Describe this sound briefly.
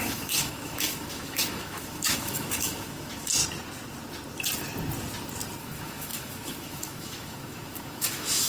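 Close-miked eating of chicken biryani by hand: wet chewing and mouth clicks, scattered through.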